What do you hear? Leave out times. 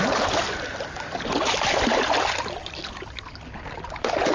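A stingray flapping its wings in shallow water at the rocks, splashing and sloshing in bouts.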